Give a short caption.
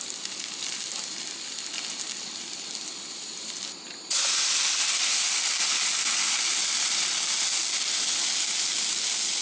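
Pancake batter frying in hot oil in a small frying pan.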